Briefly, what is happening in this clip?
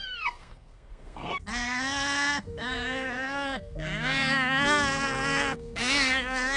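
Sea otters calling: first a short squeak that rises and falls.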